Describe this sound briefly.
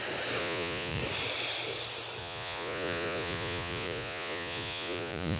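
A wooden stick scraping and scratching through damp sand as lines are drawn, over a steady outdoor hiss.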